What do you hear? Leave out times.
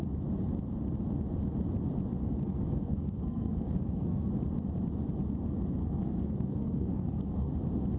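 Steady cabin noise of an Airbus A310-325 climbing after takeoff: an even, low rumble of the jet engines and rushing air heard inside the cabin beside the wing.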